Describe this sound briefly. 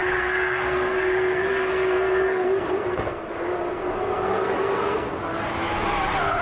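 Drift cars' engines revving hard, the pitch dropping and climbing again over and over as they slide, with tyres squealing and skidding.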